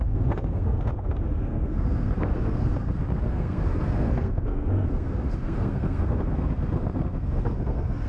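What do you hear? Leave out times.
Steady wind rumble on the microphone of a moving Yamaha Cygnus 125 scooter, with the scooter's engine and road noise running underneath.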